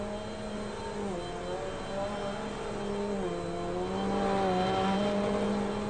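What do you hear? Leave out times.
Upright vacuum cleaner running on carpet, its motor pitch wavering with each push-and-pull stroke, with two brief louder surges.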